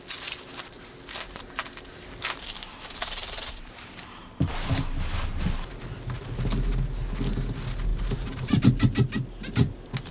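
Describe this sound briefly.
Scattered clicks, small metallic clinks, scrapes and crinkles of tools and materials being handled by hand on a workbench.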